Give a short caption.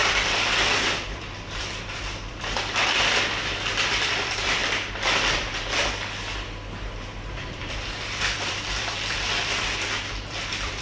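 Paper fast-food bag and burger wrapper rustling and crinkling in repeated bursts as a burger is taken out of the bag and unwrapped, over a steady low hum.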